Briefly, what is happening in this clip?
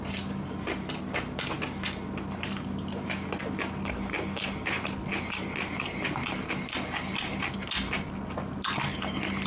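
Close-miked chewing of pizza crust: a bite.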